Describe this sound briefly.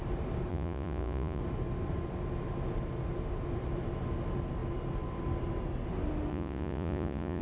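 Volvo B7TL double-decker bus's six-cylinder diesel running on the road, heard from the upper deck.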